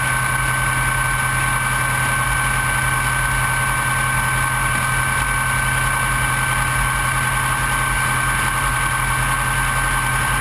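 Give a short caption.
Open-cockpit biplane's piston engine idling steadily, heard close up on the airframe, with a steady high tone running above the low engine drone.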